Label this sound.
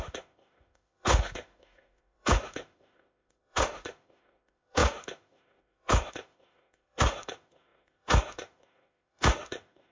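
pistol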